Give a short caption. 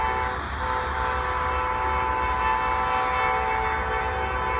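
Horn of an approaching Amtrak diesel locomotive, a chord of several tones, sounded in two long blasts.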